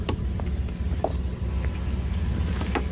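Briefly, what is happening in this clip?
A snow brush sweeping and scraping snow off a car's windows and body, with irregular short clicks and knocks, over a steady low engine hum.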